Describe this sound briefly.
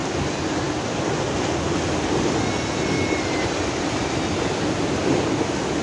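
Steady rushing of the Bono tidal bore, its waves breaking and churning along the riverbank.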